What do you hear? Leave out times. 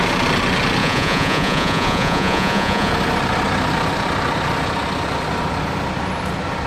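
A coach bus's diesel engine running as the coach moves slowly past at close range, slowly getting quieter.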